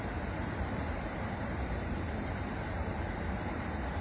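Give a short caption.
Flash-flood debris flow of muddy water and rocks rushing down a mountain stream channel: a loud, steady, rumbling rush.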